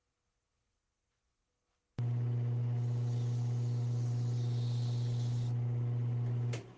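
Wood lathe motor running with a loud, steady hum as it spins a wooden pool cue shaft, starting suddenly about one and a half seconds in, with a hiss of sandpaper against the turning shaft for a few seconds. It cuts off abruptly with a click near the end, leaving a quieter hiss and a falling tone.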